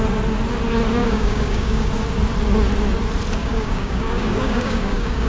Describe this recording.
A hive of bees in the back yard at Cambria Rd. Bees, schoolyard, birds, planes. A hot day after morning storms. WLD 2014. Roland R-9 with electret stereo omnis